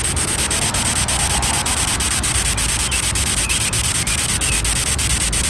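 Spirit-box static from the GhostTube ghost-hunting app: a steady hiss chopped by rapid, evenly spaced ticks about eight times a second as it scans, with a low rumble underneath.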